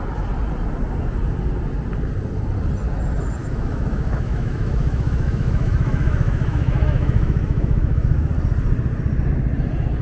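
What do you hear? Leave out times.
Steady low rumble of moving vehicles, with no single sharp event standing out.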